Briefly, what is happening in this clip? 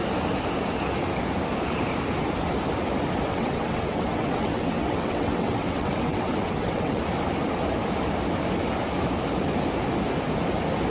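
Steady rush of a shallow rocky river running over boulders.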